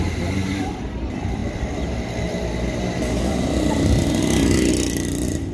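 A small motorcycle passing close by on the street, its engine growing loudest about four to five seconds in and then dropping away, over general street noise.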